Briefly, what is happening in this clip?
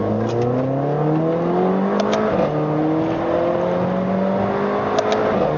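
Mercedes-AMG A 45's turbocharged 2.0-litre four-cylinder at full throttle, heard from inside the cabin. The revs climb through the gears, falling at each quick upshift of the seven-speed dual-clutch gearbox, about three shifts per pull. There are two such pulls.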